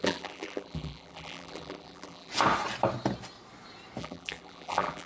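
Chef's knife cutting red onions on a wooden cutting board: irregular sharp knocks of the blade against the board, the loudest about two and a half seconds in.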